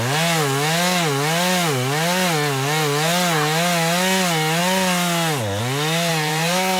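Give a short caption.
Petrol chainsaw cutting into a log.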